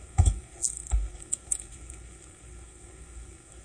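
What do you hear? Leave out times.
LEGO pieces clicking and tapping as a LEGO ATV is handled and set in place on the brick-built trailer deck.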